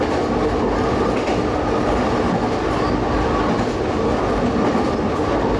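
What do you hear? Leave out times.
Diesel railcar running steadily along the line, heard from inside the driver's cab: a steady engine drone with the rumble and clatter of the wheels on the rails.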